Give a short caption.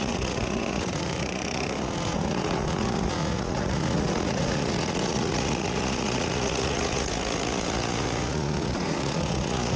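Single-cylinder clone go-kart engine at racing speed, heard onboard. Its pitch climbs and falls again and again as it revs up and backs off around the dirt oval.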